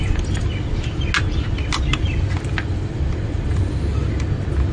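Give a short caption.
Small screwdriver working screws out of a corded drill's plastic housing.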